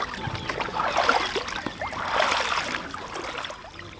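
Water sloshing and streaming off a carp sling lifted out of the lake, with splashing from legs wading through shallow water. Two louder surges, about a second in and again about two and a half seconds in.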